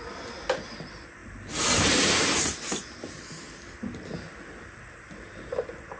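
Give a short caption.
Cardboard box and packing material being handled.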